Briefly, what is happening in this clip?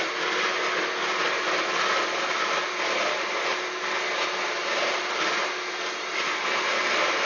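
Electric hand mixer whipping in a plastic bowl, a steady loud motor whir.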